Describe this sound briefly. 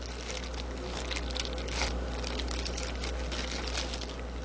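A hand in a thin plastic food-prep glove handling slick, oil-dressed acorn jelly strips on a plate.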